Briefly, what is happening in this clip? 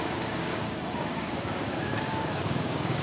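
Outdoor ambience: a steady low rumble with a few faint, short high chirps scattered through it.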